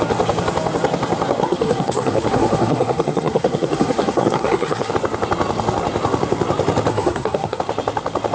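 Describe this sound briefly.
Bell UH-1 helicopter in flight: its two-bladed main rotor beats rapidly over the steady run of its turbine engine, low and close as it comes into a hover.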